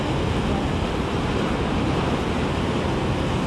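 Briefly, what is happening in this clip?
Ocean surf breaking and washing, heard as a steady rush of noise with wind on the microphone.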